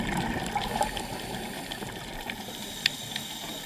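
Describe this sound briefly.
Scuba diver's regulator exhalations heard underwater.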